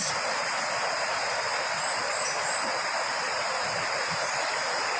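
Steady high-pitched insect chorus over an even outdoor hiss.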